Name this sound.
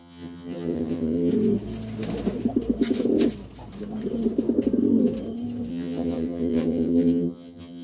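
pigeon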